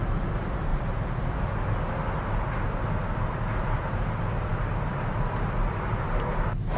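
Steady outdoor background noise: a low rumble under a faint hiss, dropping out for a moment near the end.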